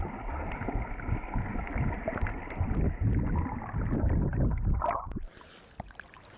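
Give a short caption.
Muffled rushing and gurgling of water against a camera held underwater while snorkeling.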